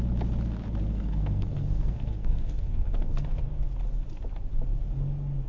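A car engine running at low speed in first gear, heard from inside the cabin as a steady low rumble while the car creeps forward.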